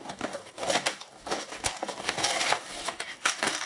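A cardboard miniatures kit box being opened and its contents handled: rustling with a run of light clicks and clatters of hard plastic sprues, busiest around the middle.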